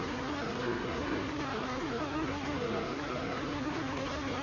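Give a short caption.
WaveRunner personal watercraft engine running under way, picked up by a camera mounted on the craft.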